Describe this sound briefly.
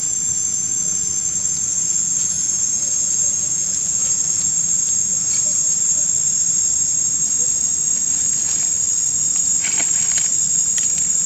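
Steady, high-pitched insect chorus, one unbroken shrill tone.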